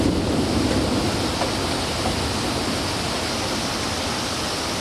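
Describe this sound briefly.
Thunderstorm: steady heavy rain.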